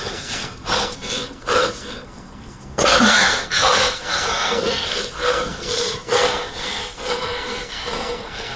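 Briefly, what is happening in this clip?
A person breathing heavily and wheezily in irregular, uneven breaths, with short pauses.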